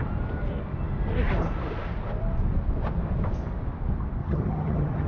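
A boat's engine running under way, a steady low rumble with water and wind noise, and brief hisses about every two seconds.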